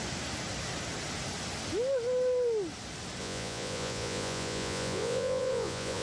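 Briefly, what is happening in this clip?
Steady rush of a tiered cascade waterfall pouring into its pool.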